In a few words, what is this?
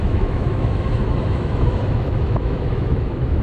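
car interior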